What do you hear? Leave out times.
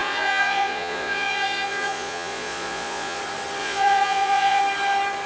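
CNC router spindle whining steadily with a high tone while its V-bit cuts grooves into a wooden panel.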